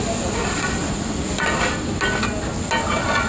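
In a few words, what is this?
griddle cooking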